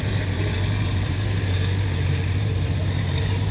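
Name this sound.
backhoe engine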